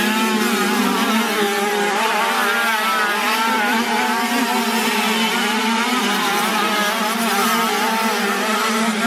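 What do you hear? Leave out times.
Several classic 50cc two-stroke motocross bikes racing, their high-pitched engines buzzing and revving up and down over one another.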